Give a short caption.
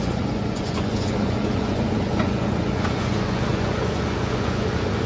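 Heavy machinery running steadily: a wheel loader's diesel engine close by together with a BSR-HX400C wood chipper running, a low steady hum.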